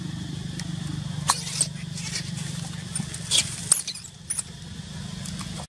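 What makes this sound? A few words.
ambience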